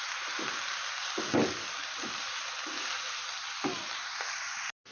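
Chopped amaranth leaves sizzling in a hot metal kadai while a wooden spatula stirs them, with a few short knocks of the spatula against the pan. The sound cuts off suddenly near the end.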